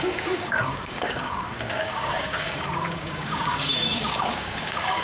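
Domestic fowl clucking in the background, short calls scattered throughout, over the splashing and clicking of cut potato strips being rinsed by hand in a steel basin of water.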